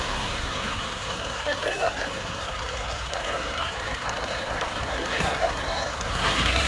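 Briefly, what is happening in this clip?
Farm tractor's diesel engine running close by.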